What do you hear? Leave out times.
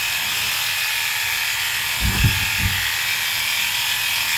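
Cordless electric dog-grooming clippers running steadily as they cut through an Airedale terrier's coat, with a few low thumps now and then.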